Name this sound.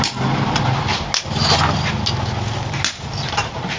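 hammer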